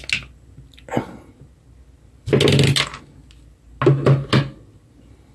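Hand crimping tool squeezing a red insulated spade connector onto a thin wire: a few sharp clicks, a longer burst of fast clicks a little before midway, and another cluster of clicks. The crimp comes out too loose, which the owner puts down to crimpers that may not be closing down enough.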